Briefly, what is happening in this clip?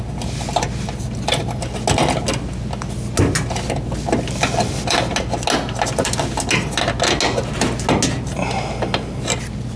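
Scattered small clicks and rustles from the hand-threading of a strain relief nut onto a dishwasher's metal junction box, with the power cord wires being handled against the sheet metal.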